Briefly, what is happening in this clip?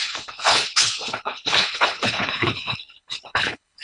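Sheets of paper rustling and being handled close to a table microphone, in irregular bursts.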